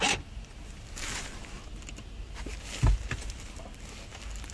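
A couple of faint clicks, then a soft rustle and a dull thump about three seconds in, over a low steady hum.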